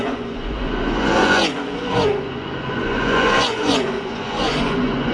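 NASCAR K&N Pro Series West V8 stock cars racing past one after another at speed, each engine note dropping in pitch as the car goes by. There are about five pass-bys, some in quick succession.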